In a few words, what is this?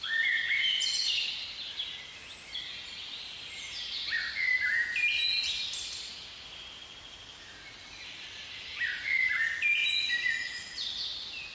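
bird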